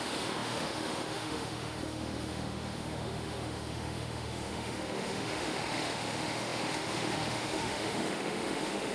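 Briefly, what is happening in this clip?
Propeller-driven model tow plane's two-cylinder boxer engine running steadily at a loud, even pitch, with the propeller's whirr.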